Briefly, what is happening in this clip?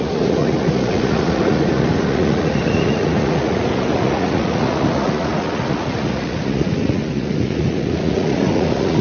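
Sea surf: waves breaking and washing up over a sandy beach in a continuous, rushing wash that swells and eases a little.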